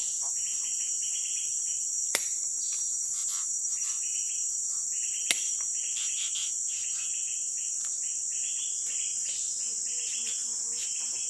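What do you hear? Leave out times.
Steady, high-pitched drone of a tropical forest insect chorus, with scattered short rustling and handling noises.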